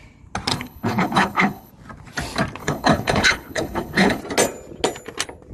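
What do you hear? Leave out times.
Irregular series of metal clanks, knocks and scrapes as the rear door hardware of a semi-trailer is worked to open the doors.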